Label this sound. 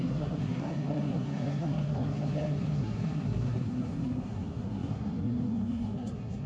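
vehicle engine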